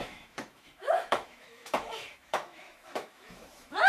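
Children wrestling on a carpeted floor: about six sharp slaps and thumps of hands, feet and bodies striking each other and the floor, with short vocal sounds between them.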